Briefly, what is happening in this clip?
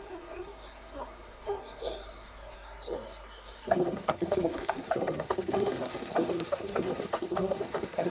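Birds calling faintly.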